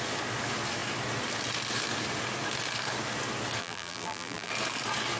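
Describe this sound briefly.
Tribest slow masticating juicer running with a steady low motor hum while its auger crushes celery stalks, with irregular crackles and squeaks as the stalks are pushed down the feed chute.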